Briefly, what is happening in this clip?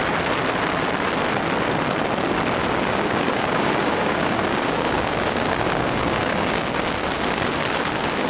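Bell 407 helicopter in flight, heard from inside the cabin: a loud, steady rush of turboshaft engine and four-blade rotor noise.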